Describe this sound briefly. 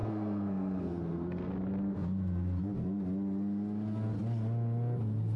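Drift car engine held at high revs, its note dropping and climbing again a few times as the car slides, with tyres skidding under it. Mostly heard from inside the cockpit.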